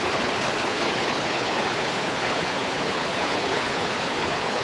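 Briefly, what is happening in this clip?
Nachi Falls, a tall single-drop waterfall, pouring into its rocky stream bed: a steady, even rush of falling and tumbling water with no let-up.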